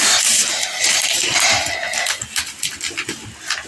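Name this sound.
paper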